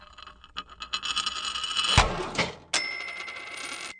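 Intro sound logo for a money channel: a quickening run of short clinks that builds to a hit about two seconds in, then a second sharp hit about three seconds in, followed by a bright, steady bell-like tone that rings on past the end.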